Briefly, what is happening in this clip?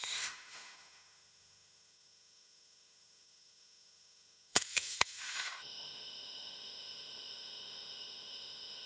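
Rifle shots fired at feral hogs.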